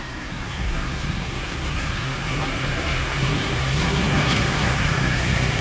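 Motorbike engine running steadily at low speed as the bike rolls along a street, heard from on the bike, with road and wind noise.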